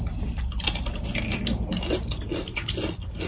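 Close-miked chewing of food, with irregular small crunches and wet mouth sounds.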